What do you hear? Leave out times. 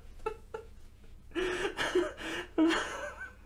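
A man sobbing.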